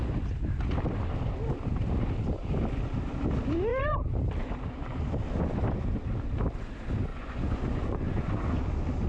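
Wind rushing over the microphone of a mountain bike riding fast down a dirt trail, with the bike's knocks and rattles over bumps. About three and a half seconds in, a rider gives one short rising whoop.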